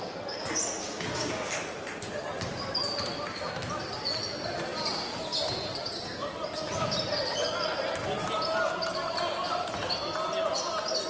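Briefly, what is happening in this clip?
Live basketball game sound in a large arena hall: a basketball bouncing on the hardwood court amid indistinct shouts and chatter from players and spectators, all with a hall echo.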